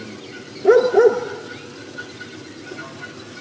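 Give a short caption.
A dog barking in short groups: two barks.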